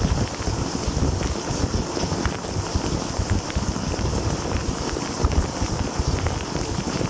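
Dishwasher wash jets spraying water across the racks and dishes, heard from inside the tub: a steady rushing, churning noise with a low rumble and scattered light ticks.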